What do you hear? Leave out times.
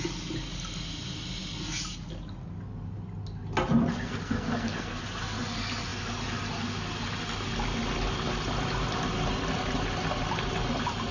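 Armitage Shanks close-coupled toilet being flushed.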